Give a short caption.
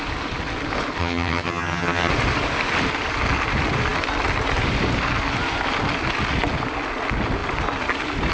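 Wind buffeting the microphone of a camera on a moving mountain bike, a steady loud rushing with gusty low thumps, mixed with the tyres rolling over a dirt and gravel track.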